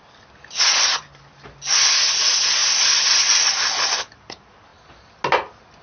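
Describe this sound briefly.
Metal clicks, knocks and scrapes from hands working around a cast iron engine cylinder clamped in a milling-machine vise.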